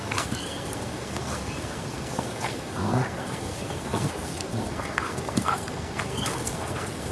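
A White Shepherd and an Australian Kelpie pup play-fighting, making short, scattered dog noises. The loudest comes about two and a half seconds in.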